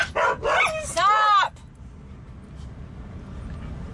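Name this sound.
dog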